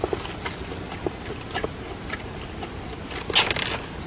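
A person chewing a big mouthful of a lamb and romaine salad bowl with the mouth closed: quiet, with faint scattered small clicks of the chewing. A short, louder noisy sound comes near the end.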